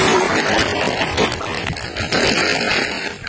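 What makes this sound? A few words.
fish splashing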